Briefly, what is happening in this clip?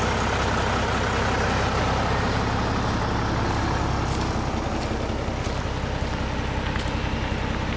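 Scania P93 truck's nine-litre six-cylinder diesel engine running steadily.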